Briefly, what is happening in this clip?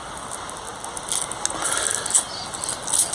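Light rustling, crackling and scratching of hands handling and pressing hook-and-loop strips onto an orbital sander's base pad.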